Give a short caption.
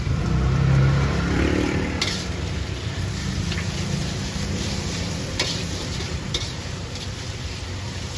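Wide rice noodles sizzling in a hot wok over a steady low rumble.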